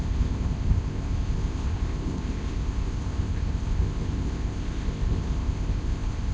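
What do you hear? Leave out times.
Steady low rumble of a running engine, unchanging throughout, with a faint hum underneath.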